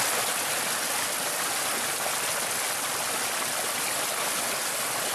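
Small stream cascading over rocks: a steady rush of splashing water.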